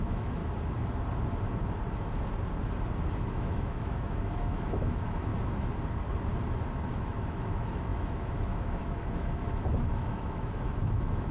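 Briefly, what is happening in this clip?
Tyre and road noise of a car at highway speed on the bridge's concrete pavement, heard from inside the cabin as a steady rumble.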